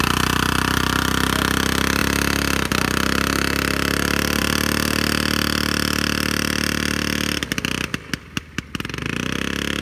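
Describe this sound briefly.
Homemade aerosled's single-cylinder two-stroke IZh Planeta motorcycle engine running hard and driving its propeller.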